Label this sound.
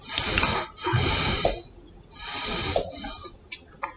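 breathing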